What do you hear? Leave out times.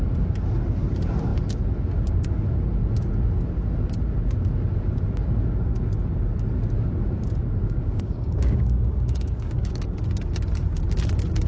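Steady low rumble of a car driving, heard from inside the cabin: engine and tyre noise, with scattered light ticks and a few brief thumps.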